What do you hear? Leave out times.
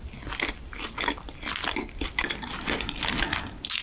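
Close-miked ASMR biting and chewing of a glazed banana Nutella doughnut with a crumb topping.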